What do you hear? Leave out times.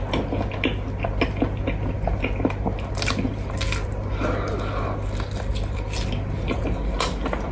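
A person chewing and biting raw seafood up close, with wet mouth sounds and many small scattered clicks.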